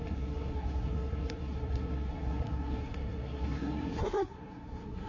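Steady low outdoor rumble, with a few faint ticks and one short voiced sound, like a brief grunt, near the end.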